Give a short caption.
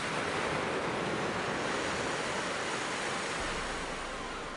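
Sea waves washing, with wind.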